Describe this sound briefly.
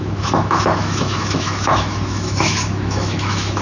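A spoon stirring and scraping thick icing sugar and water in a small bowl, with scattered clicks of the spoon against the bowl, as stiff icing is mixed. A faint steady low hum runs underneath.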